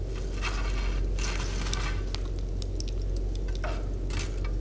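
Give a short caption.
Coal forge fire crackling faintly, with scattered small pops and ticks from the burning coals.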